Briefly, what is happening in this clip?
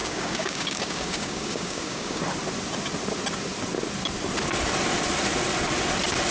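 Chicken pieces deep-frying for karaage, the oil sizzling and crackling steadily, with onions and sausage frying in a wok beside them.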